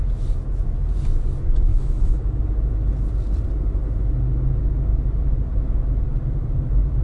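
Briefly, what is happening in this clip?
Car driving along a road: a steady low rumble of road and engine noise.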